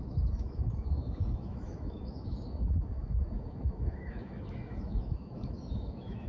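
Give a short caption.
Outdoor ambience with an uneven low rumble and faint bird chirps.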